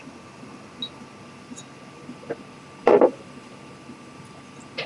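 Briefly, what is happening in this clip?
Glassware sounds while water is added to a whisky.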